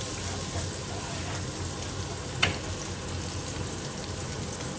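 Sea bass fillets sizzling steadily in hot oil in a frying pan, with a wooden spatula stirring in a second pan at first. One sharp tap about two and a half seconds in.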